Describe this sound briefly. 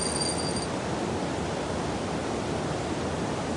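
Steady rush of river water flowing past.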